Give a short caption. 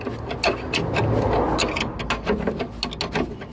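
A ratchet wrench clicking in repeated back-and-forth strokes as it runs a new nylon-insert lock nut down onto a car's stabiliser bar link.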